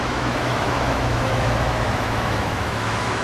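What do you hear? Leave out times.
City street traffic.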